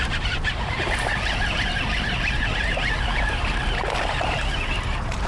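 Baitcasting reel being cranked steadily, its gears giving a fast, fine clicking whir as a hooked bass is reeled in. The cranking stops about five seconds in.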